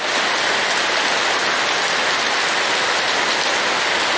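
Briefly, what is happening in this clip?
Steady rain: an even hiss with faint scattered drop ticks.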